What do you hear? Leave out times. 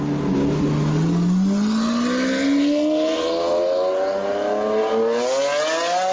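Lamborghini Aventador SV's V12 with a Capristo straight-pipe exhaust accelerating away.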